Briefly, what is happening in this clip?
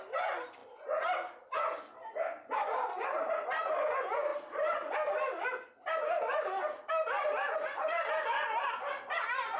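Several dogs barking and yipping over one another, almost without pause.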